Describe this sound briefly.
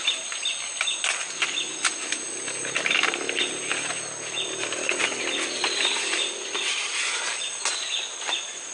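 Large fresh leaves rustling and crackling as they are handled and pinned with thin bamboo splints, in short irregular rustles and clicks.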